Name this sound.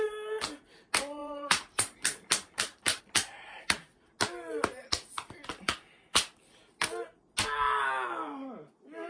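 slaps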